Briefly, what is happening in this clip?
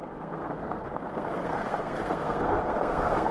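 Skateboard wheels rolling on asphalt.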